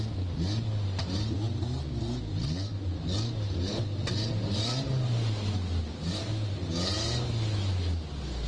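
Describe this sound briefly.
Stock car engine revving up and falling back over and over as the car accelerates and lifts, heard from inside the car, with frequent rattling knocks from the body.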